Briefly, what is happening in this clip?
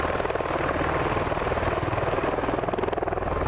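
Bell Boeing MV-22 Osprey tiltrotor running steadily, its twin turboshaft engines and big proprotors giving a constant low beat under a broad rushing whine.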